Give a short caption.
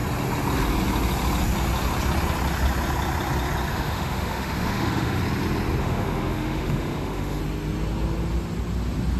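Diesel engine of a large white coach driving close past, its pitch rising as it accelerates away.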